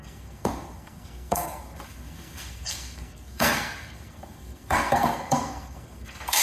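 Sharp plastic clicks and knocks from a Motoparty clip-on motorcycle windscreen extension being angled up by hand and its adjustment clamps being worked. There are about seven of them at irregular intervals, the loudest near the end.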